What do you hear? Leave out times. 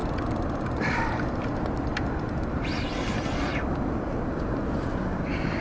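An angler fighting a big beluga sturgeon on a spinning rod and reel: a steady low rumble runs throughout, broken by a few short raspy hisses.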